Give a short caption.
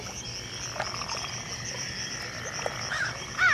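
Animal calls.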